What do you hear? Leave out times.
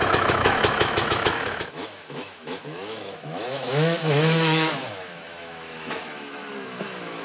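Yamaha YZ250 two-stroke single-cylinder dirt bike engine in several cuts.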